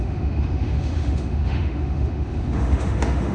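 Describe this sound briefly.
Subway train running, heard inside the carriage: a steady low rumble with a faint steady whine.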